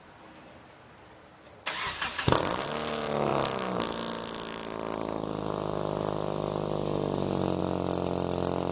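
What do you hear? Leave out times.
Hyundai Tiburon cold start: after a few faint clicks.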